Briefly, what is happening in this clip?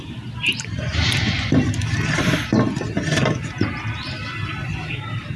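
Clear plastic water-filter housings handled and twisted into place on the filter head: scattered sharp plastic clicks and knocks.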